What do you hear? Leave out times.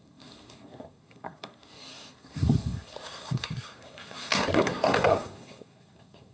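Metal bar clamps and their plastic jaws being handled and set around a small glued-up mitred wooden box on a workbench: scattered knocks and clatter of clamp parts against wood.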